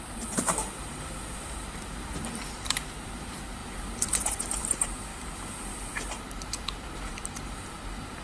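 Scattered clicks and taps on a computer keyboard, in small irregular groups: about half a second in, a busier run around four and a half seconds in, and again near the end.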